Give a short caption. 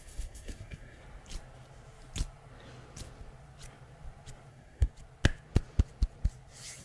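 Hand sounds close to a microphone: quick, crisp clicks and rustles of fingers and palms.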